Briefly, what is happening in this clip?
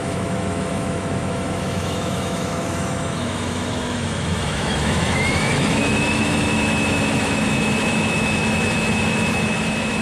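2012 John Deere S660 STS combine running while parked: a steady engine and machinery sound.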